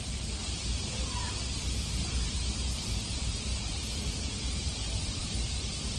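Steady background noise: a low rumble under an even hiss, with no distinct sounds standing out.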